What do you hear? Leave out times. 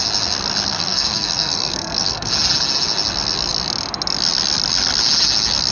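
Fishing reel's drag buzzing steadily as a hooked salmon makes a run and pulls line off the spool.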